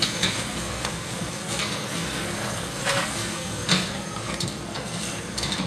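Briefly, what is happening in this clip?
Crabs and cornstarch-thickened sauce sizzling in a stainless steel pan while a metal spatula scrapes and clanks against the pan during stirring.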